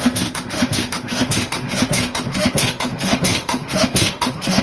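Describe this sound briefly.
Bamford 5 hp stationary engine running steadily, with a rapid, even ticking over its low hum.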